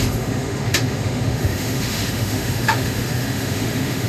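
Steady hiss of an aloo paratha cooking on a hot tawa over a gas burner, with the range-hood exhaust fan running, and a single light click about a second in.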